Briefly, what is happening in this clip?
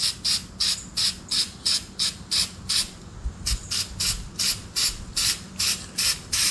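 Aerosol can of Rust Reformer primer spraying.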